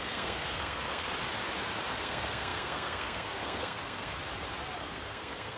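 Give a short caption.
Rockslide.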